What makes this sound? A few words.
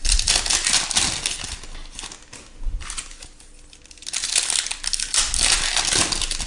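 foil wrapper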